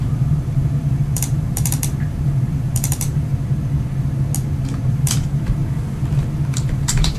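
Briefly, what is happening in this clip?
Typing on a computer keyboard: scattered keystrokes, some in quick runs, over a steady low hum.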